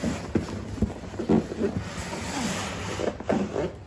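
Cardboard shipping box and foam packing being handled: scraping and rubbing of cardboard with a few knocks, and a stretch of rustling partway through.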